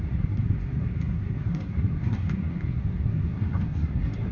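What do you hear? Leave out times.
Steady low rumble of an airliner cabin while the plane stands parked at the gate.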